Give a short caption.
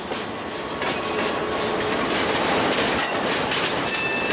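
Freight train cars rolling past on steel wheels in a steady roar, with high squeals coming and going.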